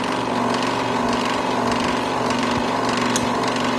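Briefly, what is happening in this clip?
Bell & Howell Filmosound 1585 16mm film projector running, its motor and film mechanism making a steady whir over a low hum.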